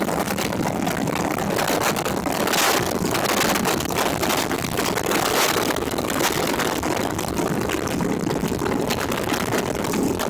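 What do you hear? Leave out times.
Heavy wind rushing over the microphone of a cruiser motorcycle at highway speed, in uneven gusts, with the motorcycle's engine running underneath.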